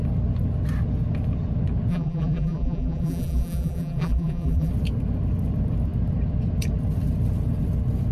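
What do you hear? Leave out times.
Steady low rumble of a car idling, heard from inside the closed cabin. A few faint clicks sound over it.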